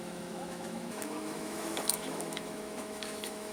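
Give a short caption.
Soft wet squishes and a few light taps as a plastic measuring cup scoops applesauce out of a glass jar.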